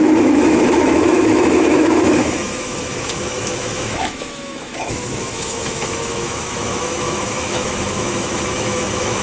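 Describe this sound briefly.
Milling machine spindle running while a 9.5 mm twist drill bores into a metal block held in a machine vise.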